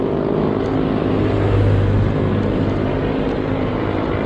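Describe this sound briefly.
Motor traffic passing close on the road, engine hum rising and falling as vehicles go by, over steady wind rushing across the microphone of a moving bicycle.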